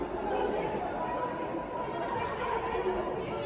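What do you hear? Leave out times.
Several people talking and calling out at once: an unbroken, indistinct chatter of voices around a boxing ring during a bout.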